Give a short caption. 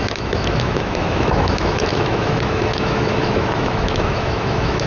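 Steady rushing background noise with frequent small clicks and crackles throughout, over a faint steady hum.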